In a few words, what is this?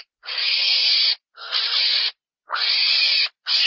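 mongoose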